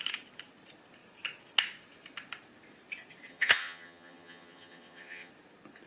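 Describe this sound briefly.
Small plastic clicks and light scrapes as the plastic case of a cheap USB logic analyzer is pressed back together around its circuit board.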